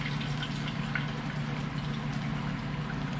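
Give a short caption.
Hot pan-fried pompano and the oil in the frying pan still sizzling and crackling with small pops as the fish is slid from the pan onto a plate, the sizzle slowly dying down over a low steady hum.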